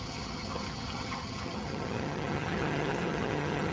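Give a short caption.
On board a sailing yacht under way.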